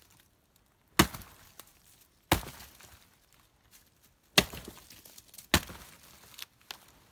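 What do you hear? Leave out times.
Hatchet chopping into a dead fallen log.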